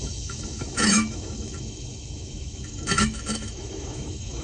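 Two short, sharp clinks about two seconds apart, the first the louder, like a hard object knocking against the clay pipe.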